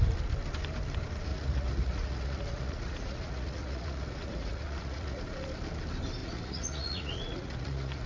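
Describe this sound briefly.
Small K'nex solar-panel motors and plastic gear trains whirring steadily, heard close up from on board the buggy as it crawls along in low gear on weak sunshine.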